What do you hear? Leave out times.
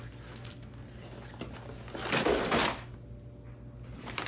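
Packaging handled by hand during an unboxing: plastic wrap and plastic pouches crinkling and rustling, cardboard box parts and items knocking on a table. The sound comes in irregular bursts.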